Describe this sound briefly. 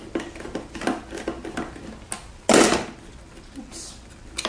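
Screwdriver working out the screws that hold a speaker driver in a wooden cabinet: irregular clicks, scrapes and light metal clinks.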